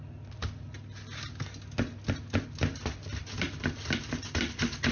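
A knife cutting into an apple tart and tapping against the dish beneath it. A few sharp clicks come at first, then a quick, irregular run of about four taps a second from about two seconds in.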